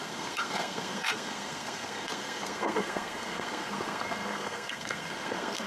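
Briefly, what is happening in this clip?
Cookware clinking: a handful of sharp metal-and-glass taps of a pot and utensils at a camp stove.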